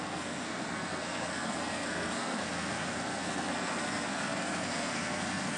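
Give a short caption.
Heavy truck diesel engines running as the trucks move past. First a tri-axle dump truck gives a steady low drone.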